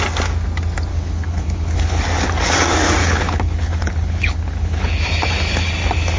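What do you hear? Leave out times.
A couple kissing in a car: soft lip smacks, small clicks and clothing rustling.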